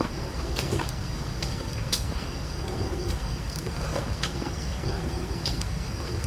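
Insects chirring in a steady high-pitched drone, with scattered sharp clicks over a low background rumble.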